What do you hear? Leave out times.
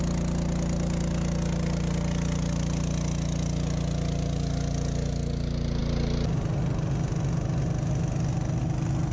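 Engine-driven water pump running steadily while draining the pond.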